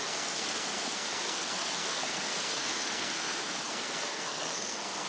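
Small rocky stream, running higher than usual after rain, flowing over stones in a steady, even rush of water.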